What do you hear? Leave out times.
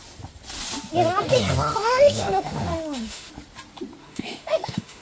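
Children and adults talking over one another.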